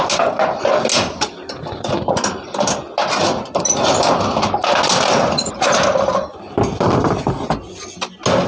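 Tin snips cutting and notching the edge of a corrugated galvanized steel roof sheet: an uneven run of sharp snips and sheet-metal clatter, with a heavier knock about three-quarters of the way through.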